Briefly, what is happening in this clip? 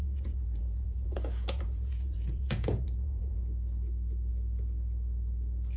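Scattered light taps and clicks of gloved hands and tools handling an opened Samsung Galaxy Note 9 phone on a silicone repair mat.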